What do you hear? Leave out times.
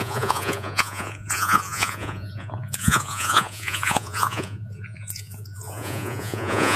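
Freezer frost crunching in quick, irregular runs of crisp crunches with short pauses between them, over a steady low hum.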